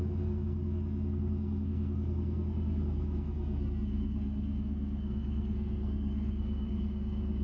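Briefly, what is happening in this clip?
Boosted GMC Sierra pickup's engine idling steadily just after being started for the first time after sitting a long time with the battery out.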